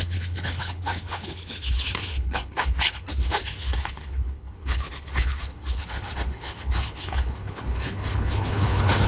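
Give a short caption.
A soft metal glue tube crinkling and rubbing as it is squeezed by hand and its nozzle runs around the rim of a loudspeaker dust cap: a run of small crackles and scratchy rubbing, with a steady low hum underneath.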